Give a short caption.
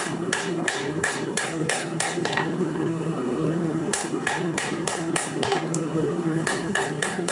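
Hammer blows on red-hot 5160 steel knife blade against the anvil: hand forging of the blade, with a bright ring on many strikes.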